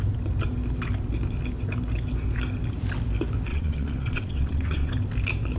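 Close-miked chewing of tender braised oxtail meat, with small wet clicks and smacks at irregular intervals, over a low steady hum.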